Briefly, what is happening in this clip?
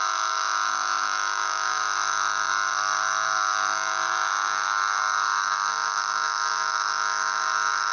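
A steady, unchanging buzz with many evenly spaced overtones, played through a phone's FM radio tuned to Radio Trinitas on 93.7 MHz. It is the station's sound problem: a buzz on air in place of programme.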